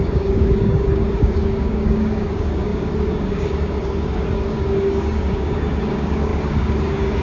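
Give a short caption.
Diesel engine of a large inland cargo barge running as the ship passes close by.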